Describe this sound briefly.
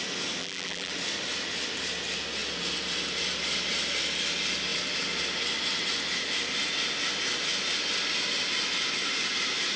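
N-scale model train running on the layout: a steady hiss with a low hum, growing gradually louder as the train nears.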